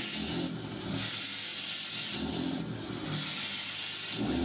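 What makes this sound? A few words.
diesel truck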